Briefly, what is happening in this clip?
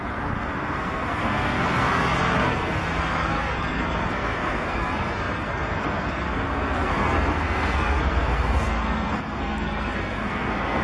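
Airbus A320-214 jet airliner on landing approach with gear down, its CFM56 turbofan engines giving a steady broad jet noise as it flies overhead.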